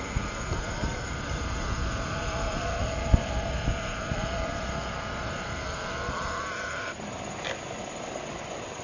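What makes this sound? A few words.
cricket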